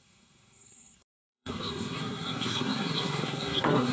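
A steady low machine hum with birds chirping over it, starting abruptly about one and a half seconds in after near silence, and a single sharp knock near the end.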